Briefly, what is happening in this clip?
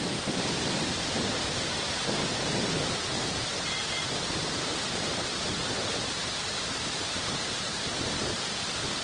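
Steady, even rush of floodwater pouring through the crest gates of Bhadra Dam and crashing onto the spillway, as the reservoir releases water through four open gates.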